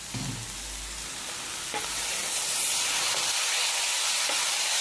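Rice sizzling in hot oil with browned onions as it is stirred and toasted with a wooden spoon. The sizzle builds over the first couple of seconds and then holds steady, with a few light knocks of the spoon against the pot.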